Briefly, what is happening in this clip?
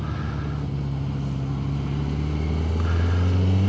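Honda CBR1100XX Blackbird's inline-four engine pulling away from a standstill, its pitch climbing through the gear.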